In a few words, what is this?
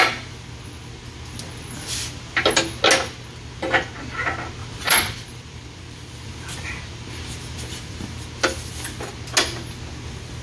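metal clinks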